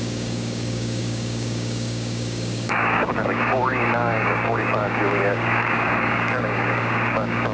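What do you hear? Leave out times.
Steady drone of a Beechcraft A36 Bonanza's piston engine and propeller, heard inside the cabin in cruise.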